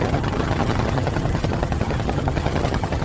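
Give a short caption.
Sécurité Civile EC145 rescue helicopter hovering close by, its rotor beating rapidly over the turbine's rumble.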